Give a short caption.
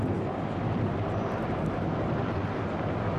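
Steady drone of a low flypast of military helicopters: the rotors and turbine engines of Bell UH-1J and AH-1S helicopters and small OH-6 observation helicopters. Strong wind buffets the microphone over it.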